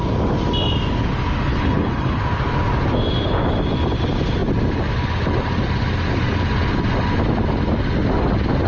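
Royal Enfield Classic 350's single-cylinder engine running steadily on the move, with wind noise on the microphone.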